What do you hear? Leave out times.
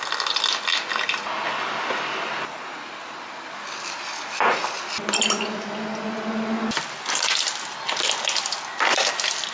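Kitchen food-prep sounds: a hand peeler scraping and clicking against peaches in quick repeated strokes.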